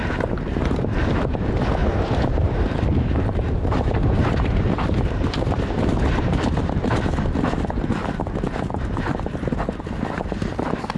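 Wind rushing over the microphone as a horse gallops across grass, with its hoofbeats coming in a regular rhythm under the wind.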